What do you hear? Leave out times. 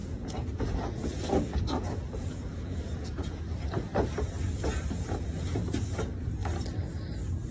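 Light, irregular taps and knocks of a pygmy goat's hooves and a walker's footsteps on wooden deck boards, over a steady low rumble.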